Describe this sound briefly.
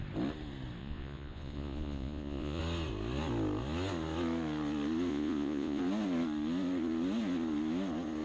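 Motocross bike engine revving up and down while being ridden hard, its pitch rising and falling with throttle and gear changes.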